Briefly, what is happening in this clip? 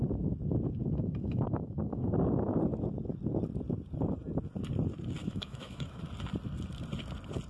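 Wind rumbling on the microphone, with indistinct voices and scattered small knocks.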